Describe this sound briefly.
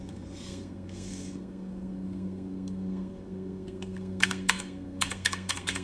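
Computer keyboard typing.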